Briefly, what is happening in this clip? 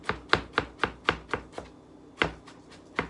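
Chef's knife mincing an onion on a wooden cutting board.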